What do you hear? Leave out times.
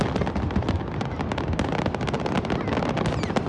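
A large aerial fireworks display.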